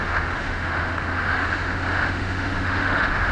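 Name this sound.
motorcycle engine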